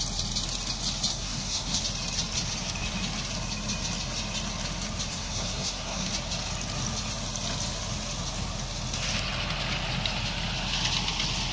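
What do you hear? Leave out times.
Tractor engine running steadily under load while it drives a small square hay baler working in a stubble field.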